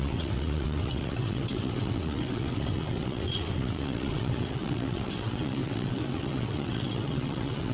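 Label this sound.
spanner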